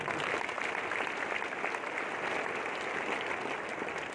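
Audience applauding, beginning suddenly, strongest in the first second or so and tapering off near the end.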